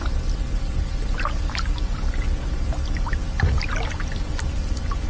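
Water heard through an underwater action camera: a steady muffled low rumble with scattered faint clicks and small dripping ticks.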